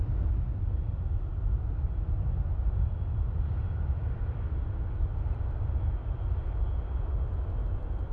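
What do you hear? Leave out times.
Airbus A330-300's Rolls-Royce Trent 700 engines at takeoff thrust through the takeoff roll and climb-out: a steady, loud deep rumble.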